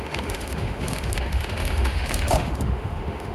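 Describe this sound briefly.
Wind buffeting the microphone of a bicycle-mounted camera during a ride, with the bike rattling and clicking over the lane surface.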